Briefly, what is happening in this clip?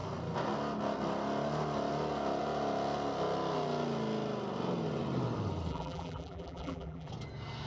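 Engine of a 1980s Ford F-series 4x4 pickup revving hard under load as it pulls a weight sled.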